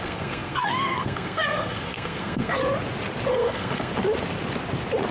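Maine Coon kittens mewing: about six short, high-pitched mews, the first about half a second in, falling then wavering.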